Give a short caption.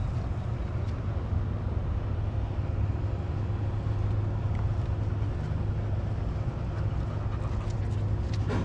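Dogs panting close by, steady and continuous, over a steady low hum.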